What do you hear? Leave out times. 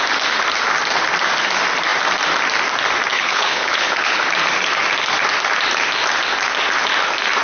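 Concert audience applauding steadily: dense, even hand-clapping.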